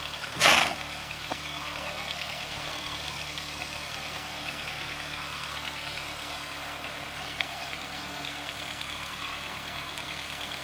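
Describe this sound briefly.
A steady, low, engine-like hum runs throughout under a faint high hiss.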